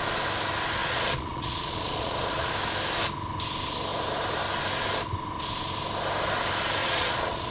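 Airbrush spraying paint in stripes: a steady high air hiss, cut off by brief pauses every two seconds or so as the trigger is released between strokes, easing off near the end.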